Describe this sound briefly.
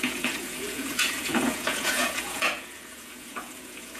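A lemon rasped across a microplane zester in repeated short scraping strokes.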